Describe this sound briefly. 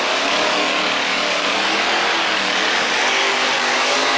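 A two-wheel-drive pulling truck's modified engine running flat out at high revs under full load as it drags a weight-transfer sled. The sound is loud and steady throughout.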